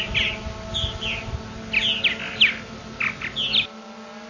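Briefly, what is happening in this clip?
Purple martins calling.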